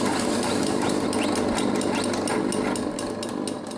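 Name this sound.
mechanism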